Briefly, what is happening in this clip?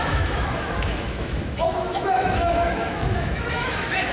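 A basketball bouncing on a wooden gym floor, a few low thumps, with voices of players and spectators in the gym.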